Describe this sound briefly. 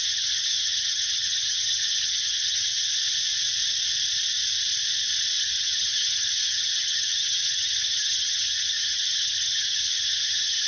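Insect chorus making a steady, high-pitched drone.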